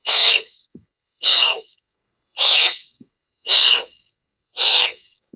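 A woman breathing out forcefully through the mouth with a hissing 'sh' sound, five times about a second apart, one breath on each leg switch of a core exercise.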